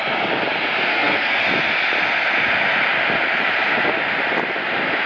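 Jet airliner's engines running, a steady rushing noise that holds at an even level.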